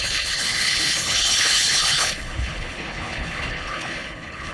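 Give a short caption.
Fire hose nozzle spraying water onto burning debris, a steady hiss with steam rising, with a few short clicks and clatters.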